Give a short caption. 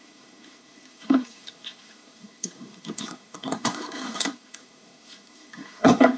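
Kitchen knife and hands working a catfish on a cutting board: a single knock, a stretch of scraping and rustling.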